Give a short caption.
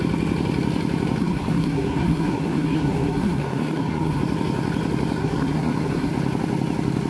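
Kubota RT120 single-cylinder diesel engine on a two-wheel walking tractor, chugging steadily under load as it drags a levelling board through paddy mud. It fades gradually as the tractor moves away.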